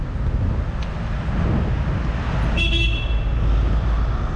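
Road traffic rumble with a short car-horn toot about two and a half seconds in.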